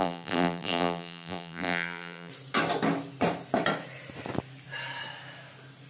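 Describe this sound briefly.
Flat metal spatula stirring and scraping a thick onion–ginger-garlic–turmeric masala paste around a metal kadai, frying it down dry over a low flame.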